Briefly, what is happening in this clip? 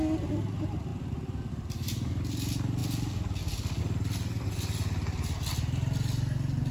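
A motor engine running steadily, with a few short scraping strokes over it.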